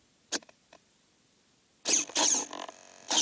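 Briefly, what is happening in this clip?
Brushless motor of a Traxxas Rustler RC truck being revved in short blips.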